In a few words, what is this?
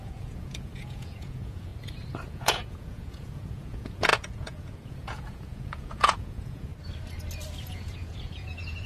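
fly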